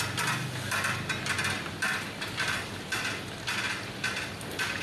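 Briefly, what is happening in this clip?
Paintbrush tapping and clinking against a small palette dish, with brush strokes, in irregular runs of light knocks over a low steady hum.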